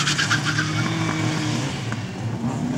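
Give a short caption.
A Lada saloon's engine revving hard and dropping back again and again as it is driven through tight slalom turns, with its tyres squealing through the bends.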